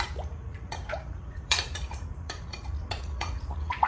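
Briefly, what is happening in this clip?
A spoon stirring milk and buttermilk in a glass measuring jug, clinking and tapping irregularly against the glass, to dissolve the sugar in it.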